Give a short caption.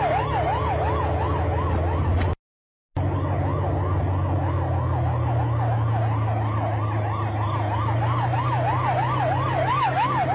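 Fire engine siren on the move.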